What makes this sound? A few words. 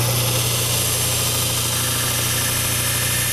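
belt sander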